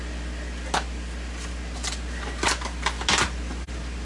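A few short clicks and rustles of clear plastic stamps and their backing sheet being handled, the loudest about three seconds in, over a low steady hum.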